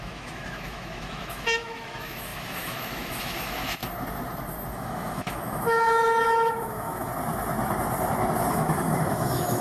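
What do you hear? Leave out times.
Twin ALCO WDG-3A diesel locomotives approaching at the head of a freight train, engines running and wheels rolling, louder as they come close.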